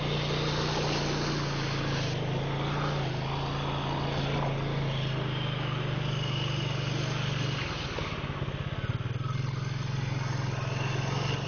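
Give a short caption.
Honda Rancher ATV's single-cylinder four-stroke engine running steadily, with a high whine wavering up and down above it.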